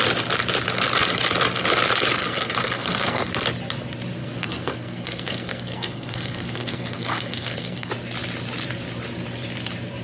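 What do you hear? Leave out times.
Plastic candy bags crinkling and rustling as they are handled and emptied.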